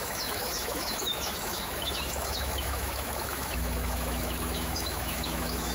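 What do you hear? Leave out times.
Water trickling and pouring steadily at a lake's edge.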